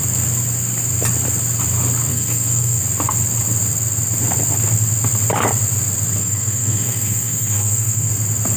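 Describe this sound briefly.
Steady high-pitched insect chorus with a low steady hum underneath, and a few soft rustles and knocks of camping gear being handled in a tent.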